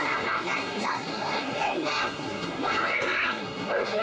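High-pitched voices of small children talking and calling out close by, in several short rising and falling calls, over steady background noise.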